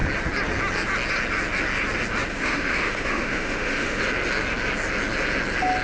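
A large flock of lesser and greater flamingos calling, a continuous chorus of many overlapping honking calls.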